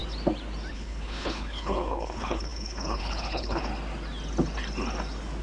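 Animal calls: several high, rapid trills and short chirps, with a few soft knocks over a steady low hum.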